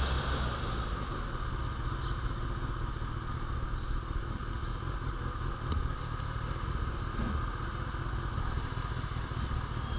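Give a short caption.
Sport motorcycle engine running while riding through traffic, with a steady rush of wind and road noise.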